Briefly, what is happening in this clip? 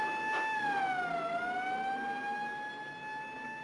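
Ambulance siren wailing.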